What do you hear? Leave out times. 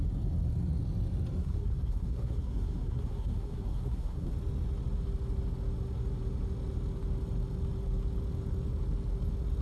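A moving car's engine and road noise heard from inside the cabin.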